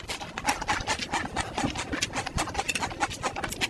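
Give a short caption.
Close-miked mukbang eating sounds: a person chewing and slurping spicy stir-fried noodles, with a dense run of wet mouth clicks and smacks throughout.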